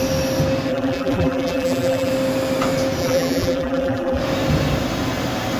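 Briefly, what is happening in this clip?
Doosan Puma 500 CNC turning center running with its spindle turning: a steady mechanical hum with two held tones.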